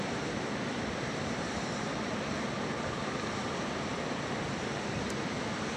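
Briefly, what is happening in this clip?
Fire engine's diesel engine running steadily as the truck reverses slowly, heard as a constant, even rumble and rush.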